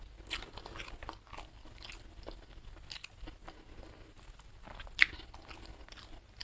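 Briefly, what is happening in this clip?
Close-miked chewing and mouth sounds of a person eating rice and salted fish by hand: many short clicks and crunches.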